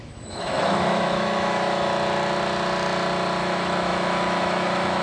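Reel-O-Matic CPT-009 cable prep table's four powered cable cutting heads cycling, driven by a motor. The motor hum and whine builds up about half a second in, runs steadily for about five seconds, then winds down near the end.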